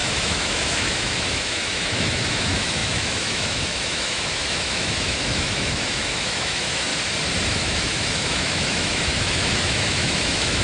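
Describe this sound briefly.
Strong, gusty wind ahead of a hurricane buffeting the microphone in a heavy low rumble that swells and eases, over the steady rush of choppy surf washing against a seawall.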